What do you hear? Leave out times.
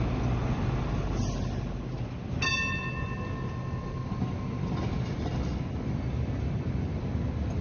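Hong Kong Light Rail Phase 1 vehicle moving slowly through the depot with a steady low rumble.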